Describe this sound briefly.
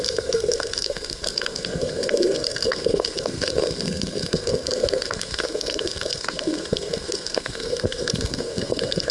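Underwater reef crackle: a dense, irregular stream of sharp clicks from snapping shrimp, over a low uneven rushing of water.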